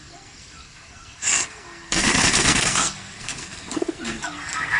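Domestic pigeons cooing low in a loft, with a loud, rapid fluttering rattle lasting about a second about two seconds in.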